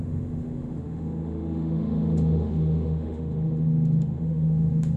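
Steady low hum, with a faint tick or two of small-parts handling and a sharp click about five seconds in as the antenna lead's connector snaps onto the terminal of a laptop WiFi card.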